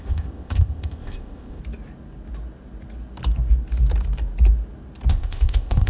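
Computer keyboard being typed on irregularly, keys clicking in scattered taps with busier runs from about three seconds in, and dull low knocks beneath the keystrokes.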